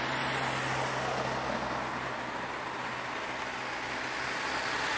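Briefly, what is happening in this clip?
Vehicles of a heavy-transport convoy driving past one after another.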